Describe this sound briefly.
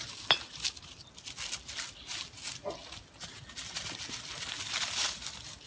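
Seven-week-old Phu Quoc Ridgeback puppies barking and yipping in short, scattered bursts while they play.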